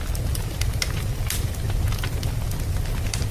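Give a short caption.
Wood logs burning in an open fireplace: a steady low rumble of flame with irregular sharp crackles and pops throughout. A few pops are louder than the rest.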